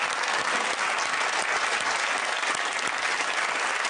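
Studio audience applauding steadily, a dense crackle of many hands clapping.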